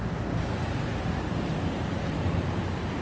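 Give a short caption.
Sandstorm wind blowing on a phone microphone, a steady rushing noise with a low rumble, mixed with cars passing on the road.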